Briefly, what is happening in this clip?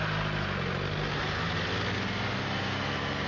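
Car engine running steadily as the car drives off.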